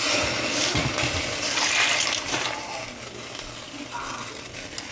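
Drained red kidney beans poured from a metal bowl into a pot of boiling water, splashing and rattling in, with a knock about a second in. After about three seconds the pour ends and a quieter steady hiss of the boiling pot remains.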